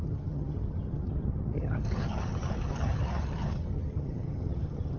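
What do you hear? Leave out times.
Round baitcasting reel being cranked to wind in line on a hooked fish, its gears whirring and clicking in three spells.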